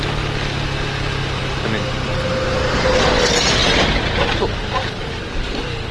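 Small 110 cc motorcycle engine running steadily, with wind on the microphone. An oncoming truck passes about three to four seconds in, a swell of noise that rises and fades.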